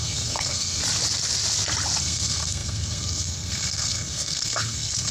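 Hands squelching and sloshing in wet mud and shallow water, with a few short wet clicks over a steady low hum.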